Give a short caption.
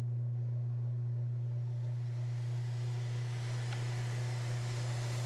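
1986 Kenmore 60 Series direct-drive washer in neutral drain: the motor and drain pump running with a steady, even hum as the tub pumps out before spin.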